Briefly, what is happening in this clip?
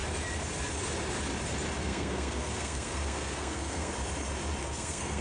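Covered hopper cars of a freight train rolling past close by, their steel wheels running on the rails in a steady loud rumble.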